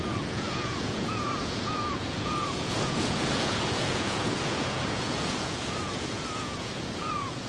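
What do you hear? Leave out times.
Ocean surf washing steadily.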